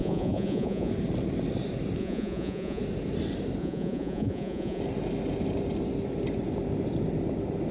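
Steady low rumble of wind buffeting the microphone, with a faint steady hum in the second half and a small knock about halfway through.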